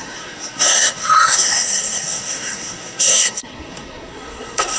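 Three short breathy wheezes, the first about a second in and the last near three and a half seconds.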